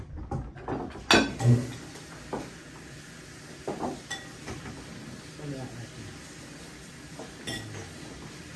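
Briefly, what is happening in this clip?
Metal tongs, cutlery and plates clinking and scraping against a metal serving tray and dishes as meat is served out at a table.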